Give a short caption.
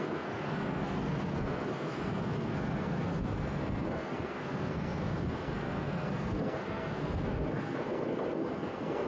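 Jet airliner engines running steadily close by, a constant loud noise, with wind buffeting the microphone in uneven gusts.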